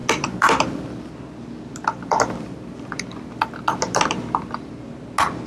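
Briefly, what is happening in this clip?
Typing on a computer keyboard: several short bursts of quiet keystroke clicks separated by brief pauses.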